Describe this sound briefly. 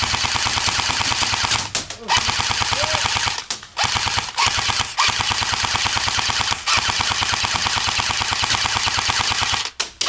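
Airsoft LMG firing full-auto in a series of bursts, a fast even stream of shots.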